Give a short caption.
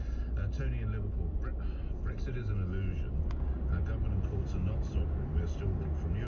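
Inside a car at motorway speed: steady deep tyre and road rumble.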